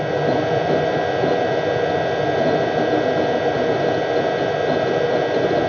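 Steady whir of a home network rack running, dominated by the Ubiquiti USG Pro 4 router's small stock cooling fans: an even rushing noise with a few thin, steady high whines over it. This is the disproportionately loud fan noise of the stock fans.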